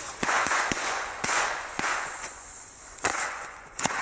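Knallfrösche (jumping-jack firecrackers) going off on the ground: about eight sharp bangs at irregular intervals, with a sputtering hiss between them as they hop about.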